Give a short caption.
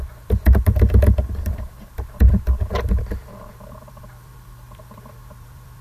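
Computer keyboard typing.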